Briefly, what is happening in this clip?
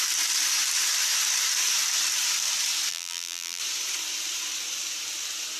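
KATO N-gauge model trains running on the track.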